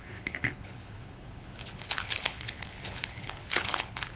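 Clear plastic packaging sleeve crinkling and rustling as it is handled, after a couple of light clicks about half a second in.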